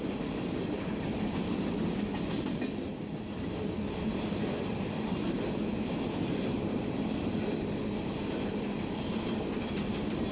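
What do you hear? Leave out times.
Coal train hopper cars rolling past. Steel wheels clack over the rail joints in a steady repeating rhythm over a constant rumble.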